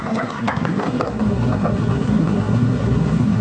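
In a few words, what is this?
applause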